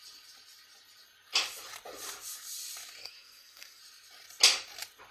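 Wax crayons rubbing on a sheet of paper as it is coloured in, quiet, with two louder sharp strokes, one about one and a half seconds in and another about four and a half seconds in.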